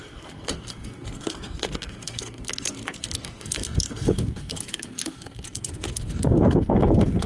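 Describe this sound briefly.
Plastic clicks and rattles of a wiring harness in corrugated loom being handled and its clips pushed onto a radiator fan shroud. A few louder rustling bursts come through.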